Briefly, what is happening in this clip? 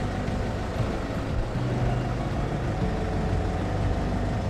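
Cargo van's engine running steadily at low speed while the van is manoeuvred slowly in reverse.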